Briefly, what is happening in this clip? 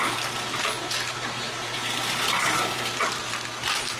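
A noodle packaging machine running, a steady hum under rustling plastic film and rapid clicking.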